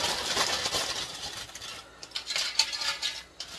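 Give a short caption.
Handfuls of thin potato slices clattering into a roasting pan: a dense rattle with small clinks.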